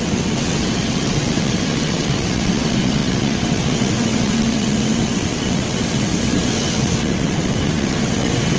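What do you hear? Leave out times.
Coffee bean processing machinery running: a loud, steady industrial din with a constant low hum.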